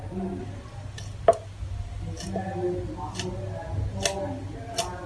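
A knife scraping scales off a fish on a wooden chopping block, giving sharp irregular clicks about once a second, the loudest about one and a half seconds in.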